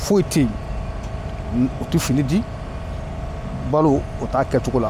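A man speaking in Bambara in short phrases with pauses, over a steady low rumble of street traffic.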